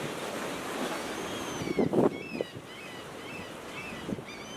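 Wind buffeting the microphone over surf washing against rocks, with a louder gust-like rush about two seconds in and faint, short high chirps over the second half.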